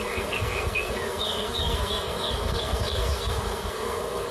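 Honeybees flying around an opened hive, a steady hum. A run of short, high, falling chirps, about three a second, sounds in the middle.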